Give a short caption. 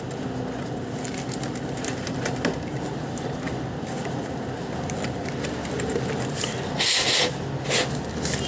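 Handling noise from a VGA cable being worked at a monitor's video input: a few small clicks and scrapes.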